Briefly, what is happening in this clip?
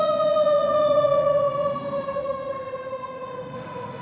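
Fire apparatus sirens: a siren rising and falling in pitch over a low diesel engine rumble as the fire engine passes.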